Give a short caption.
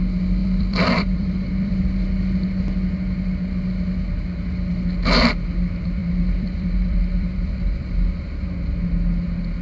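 Jeep engine running steadily with tyre and road noise on a wet road, heard from a hood-mounted camera.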